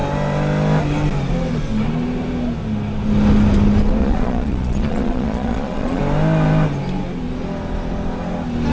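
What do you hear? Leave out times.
Rally car's engine heard from inside the cabin at full stage pace, revving hard. Its pitch climbs and drops again and again as the driver shifts gears and lifts and brakes for corners.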